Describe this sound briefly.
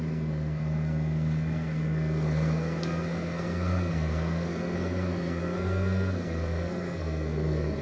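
Diesel farm tractor engine running under load while pulling a rotary tiller through a rice paddy, its pitch wavering up and down as the load changes.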